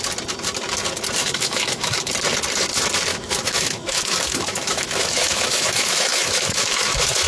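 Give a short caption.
Bread mix packet crinkling and rustling as it is handled and emptied into a pan, a dense, continuous run of crackles.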